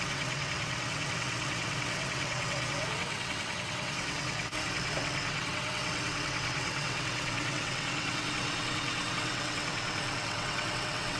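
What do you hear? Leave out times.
Ford F-550 wrecker's engine idling steadily.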